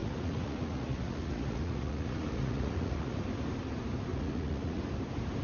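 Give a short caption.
River motor ship under way: its engine hums steadily low down, under the rush of water along the hull and wind on the microphone.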